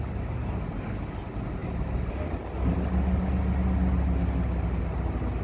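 Truck-mounted crane's engine running, then revving up about halfway through and holding a higher steady pitch as the crane hoists a slung load of steel frames.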